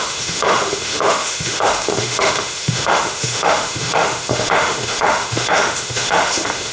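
Chef's knife slicing raw butternut squash on a wooden cutting board, about two cuts a second, with the cutting stopping near the end. Underneath, shallots sizzle gently as they fry in olive oil.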